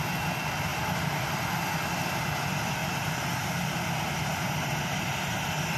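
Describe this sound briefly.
Airbus A320 jet engines running steadily at low power, with a constant high whine over the engine noise.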